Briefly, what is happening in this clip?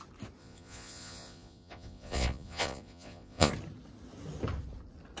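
Boot lid of a VAZ-2107 being unlocked and opened: scattered lock and latch clicks and rattles.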